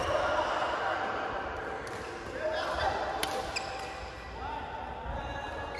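Badminton play on several courts in a large hall: rackets striking shuttlecocks and shoes squeaking on the court floor, with players' voices mixed in. There is one sharp crack a little past the middle.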